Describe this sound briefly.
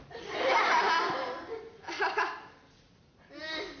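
Audience laughing in three bursts.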